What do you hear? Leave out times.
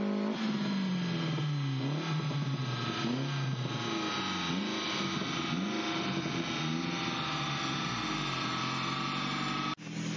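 1987 Saab 900 Turbo's 16-valve turbocharged four-cylinder engine doing a full-load pull on a rolling-road dyno.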